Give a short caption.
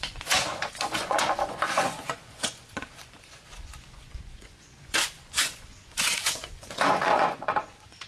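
Bamboo being worked by hand: irregular sharp knocks and cracks, some in quick runs, with short pauses between.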